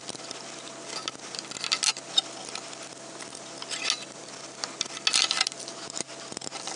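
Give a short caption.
Scattered clicks and small clinks of aluminium parts being handled, as aluminium spacers and a rubber timing belt are fitted into a perforated aluminium channel.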